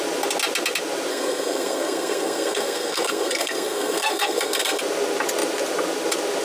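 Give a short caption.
A person moving and handling things at a wooden table: scattered small clicks and taps, some in quick clusters, over a steady hum.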